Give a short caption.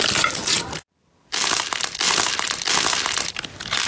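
Slime being pulled apart, squeezed and pressed by hand, giving dense runs of sticky popping and tearing, in several stretches broken by short quiet gaps.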